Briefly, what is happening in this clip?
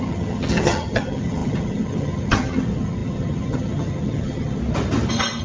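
Kitchen background.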